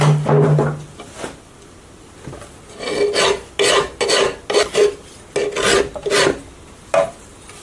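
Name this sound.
file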